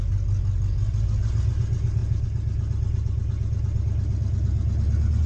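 Small-block Chevy V8 with headers and an Edelbrock AVS2 carburetor running steadily, heard from inside the truck's cab, getting slightly louder near the end.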